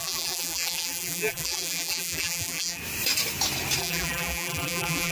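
Metal ladle and spatula clanking and scraping against an iron wok as noodles are tossed and stir-fried, over a sizzle. The clanks stop about three and a half seconds in, leaving a steady hiss and low rumble.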